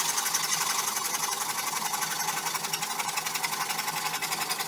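Handsaw cutting through a wooden pallet board, steady rasping back-and-forth strokes.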